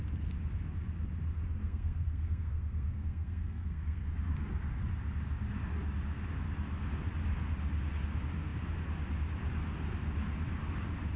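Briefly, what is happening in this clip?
Steady low rumble of a ferry's engines while the boat pushes through broken river ice, with wind buffeting the microphone.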